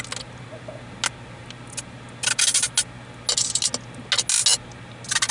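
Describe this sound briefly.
Irregular handling noises from framing work.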